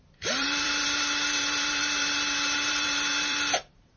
Drill Motor 27
drill motor, long high pitched burst.
machine, motor, drill